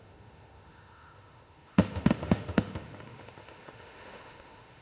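Aerial fireworks display: after a short lull, a quick cluster of four or five sharp shell bursts about two seconds in, each report echoing and trailing off.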